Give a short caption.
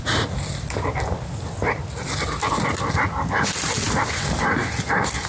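A dog digging in dry soil with its head down the hole, snuffling and breathing hard.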